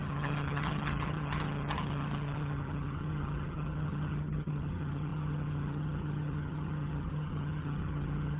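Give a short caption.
Oka walk-behind tractor's single-cylinder Lifan petrol engine running steadily under load while its tiller tines work the soil.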